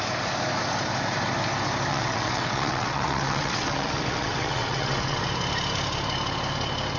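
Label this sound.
vehicle engine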